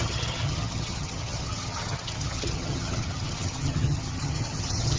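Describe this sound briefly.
Open wood fire crackling and hissing under a whole pig turning on a spit.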